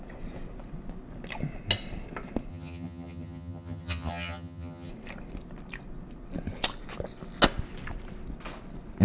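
Close-miked eating sounds of a man chewing tender smoked pork neck bones, with wet smacks and sharp mouth clicks scattered throughout. Near the end there are a couple of short low vocal sounds.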